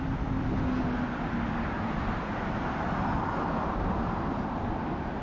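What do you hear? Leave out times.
Steady road traffic noise from cars passing on the multi-lane street alongside.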